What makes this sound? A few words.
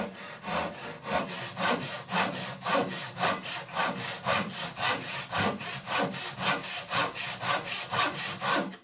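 hand saw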